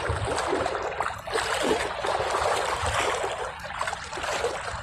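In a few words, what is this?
water lapping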